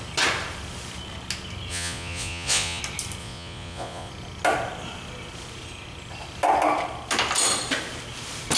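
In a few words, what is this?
motorcycle engine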